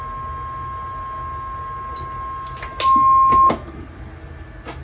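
A steady 1 kHz test tone with faint overtones, the audio tone used to modulate a CB radio transceiver on a bench test at full mic gain. About three seconds in come a few sharp clicks, a short, much louder burst of the tone lasting under a second, then more clicks.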